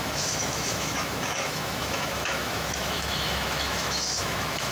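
A few light, sharp clicks and taps, the two loudest about a second and a half and two and a half seconds in, with a couple of brief soft hisses, as a small potentiometer, its wires and a soldering iron are handled on a workbench.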